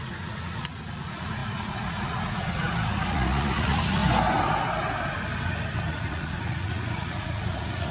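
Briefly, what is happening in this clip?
A motor vehicle passes by.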